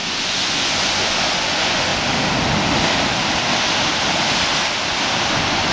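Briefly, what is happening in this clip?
Gale-force wind gusting hard on the microphone over big storm waves breaking and surf churning around rocks.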